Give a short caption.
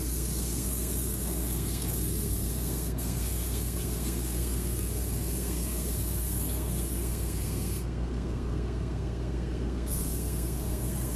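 Steam cleaner wand hissing in bursts.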